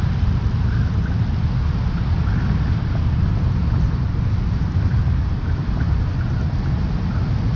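Steady low rumble of a car being driven: engine and road noise.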